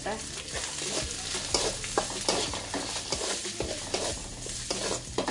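Metal spatula stirring and scraping a spice paste frying in oil in a kadai: repeated scrapes against the pan over a steady sizzle.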